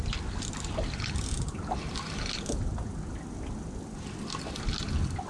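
Low wind rumble on the microphone and water moving against a small boat's hull at sea, with a few scattered light clicks.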